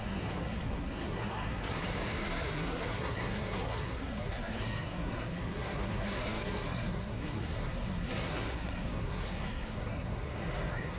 Kaohsiung Station, Taiwan - Station hall
In the station lobby, Voice message broadcasting station, Construction site noise